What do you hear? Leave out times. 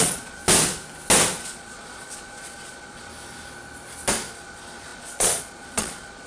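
Boxing gloves punching a hanging heavy bag: sharp thuds, some single and some in quick combinations.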